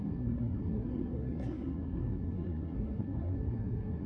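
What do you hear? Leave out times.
Airbus A320 jet engines running steadily in flight: a constant rumble with several steady humming tones that hold the same pitch throughout.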